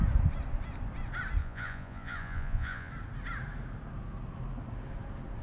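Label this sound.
crow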